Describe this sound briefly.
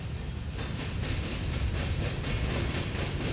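Covered hopper cars of a freight train rolling past, with a steady low rumble and repeated wheel clatter as the wheels pound over the rail crossing diamonds.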